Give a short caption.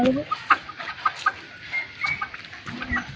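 Chickens clucking and cheeping.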